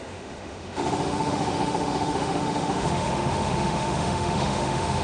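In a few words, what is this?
hydraulic baler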